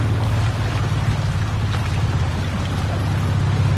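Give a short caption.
Steady low rumble of wind on the microphone over the wash of sea water against a seawall.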